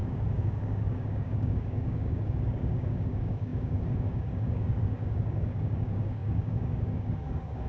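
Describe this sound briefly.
Truck engine and road noise heard inside the cab while driving.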